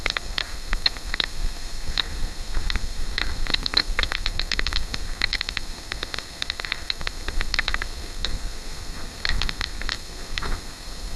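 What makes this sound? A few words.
scrubbing brush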